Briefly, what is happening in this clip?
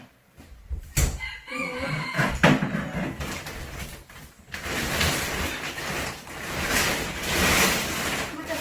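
Large woven plastic storage bags rustling and scraping as they are pushed up onto the top of a wooden wardrobe, with several knocks and thuds against the wood.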